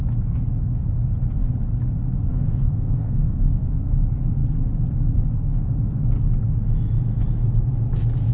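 Steady low rumble of a moving vehicle's engine and road noise, heard from inside the cab.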